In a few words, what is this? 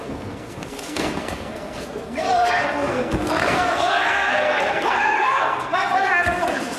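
kickboxing fight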